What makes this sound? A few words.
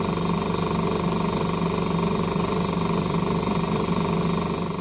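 washing machine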